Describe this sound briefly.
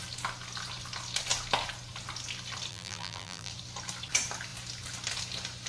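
Small pieces of raw banana sizzling steadily in hot oil in a black kadai, while a metal ladle stirs them, with frequent scrapes and clicks against the pan. A steady low hum runs underneath.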